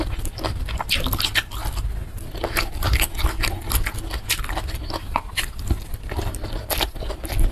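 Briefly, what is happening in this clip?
Close-miked chewing and crunching of a mouthful of food, with dense wet mouth clicks and crackles throughout.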